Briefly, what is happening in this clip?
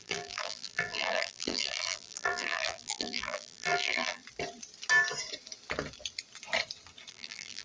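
A fork stirring and scraping scrambled eggs and onion around a frying pan while the eggs sizzle.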